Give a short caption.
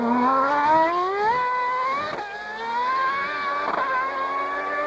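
Ferrari F93A Formula One car's 3.5-litre V12 engine accelerating hard from low speed.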